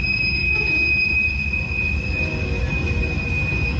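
Long Norfolk Southern freight train rolling past, its wheels giving one steady high squeal over the low rumble of the cars.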